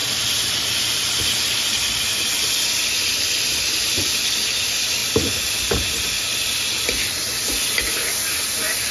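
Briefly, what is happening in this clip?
Melted margarine sizzling in a hot nonstick frying pan, with a few sharp clicks of a spatula against the pan.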